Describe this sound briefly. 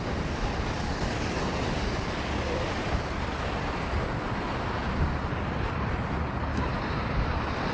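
Wind buffeting the microphone with a steady low rumble, over the continuous wash of small waves breaking on the beach.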